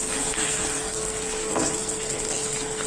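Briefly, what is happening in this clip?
Food sizzling in a frying pan, the sizzle slowly dying down, with a few sharp knocks.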